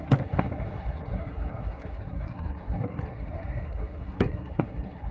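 Aerial fireworks shells bursting: two pairs of sharp bangs, one about half a second in and one near the end, over a steady low rumble.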